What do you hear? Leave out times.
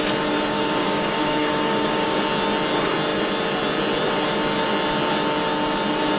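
Stationary TGV Atlantique electric power car humming steadily, a loud whine of several held tones over a rushing noise from its running equipment.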